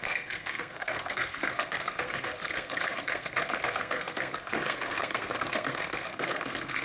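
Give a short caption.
Wire whisk beating egg and sugar in a bowl.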